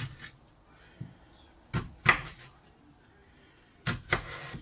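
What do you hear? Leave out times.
Knife cutting up onions on a chopping board.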